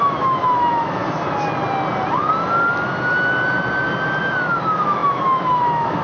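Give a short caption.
Emergency vehicle siren heard from inside the responding vehicle's cab over road noise.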